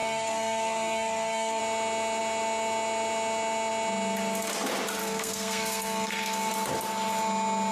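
Pull-test rig running with a steady whining hum, and from about four and a half seconds in irregular cracks and creaks as the seat belt anchorages, straps and seat frames take the pulling load.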